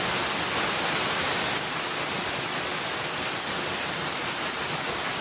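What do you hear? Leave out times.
Waterfall pouring over a rock ledge into a pool.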